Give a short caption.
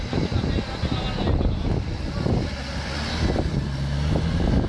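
Jeep Wrangler Rubicon's engine working hard in low range as it crawls up a steep, muddy, rutted firebreak, its revs rising and falling repeatedly as the driver feeds throttle over the ruts. A couple of sharp knocks come from the chassis and suspension striking the ground along the way.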